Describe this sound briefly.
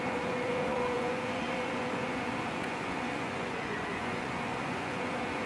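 Aerial ladder truck's engine and hydraulics running while the platform is worked.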